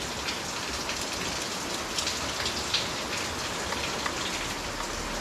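Steady rain falling, an even hiss with a few faint sharper ticks scattered through it.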